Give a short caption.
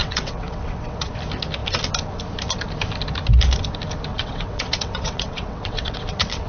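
Computer keyboard typing: faint, irregular keystroke clicks.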